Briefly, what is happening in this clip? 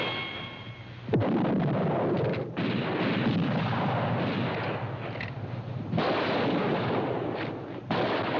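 Gunfight: rifles and revolvers fire repeatedly, many shots overlapping.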